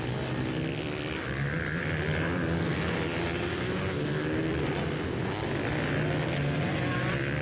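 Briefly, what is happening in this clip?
A motor vehicle engine running continuously, with its pitch wavering up and down.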